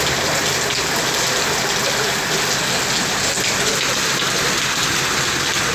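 Heavy rain falling on a paved concrete yard: a steady hiss of rain with scattered sharp ticks of individual drops striking the ground.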